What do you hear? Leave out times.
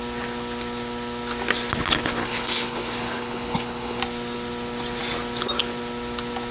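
A steady electrical hum with a few sharp clicks from small parts being handled on a workbench.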